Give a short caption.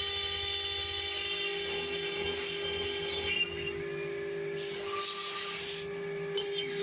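CNC router spindle running with a steady high whine while the bit cuts through aluminum composite panel. A rougher hissing cutting noise rises and falls a few times over the whine.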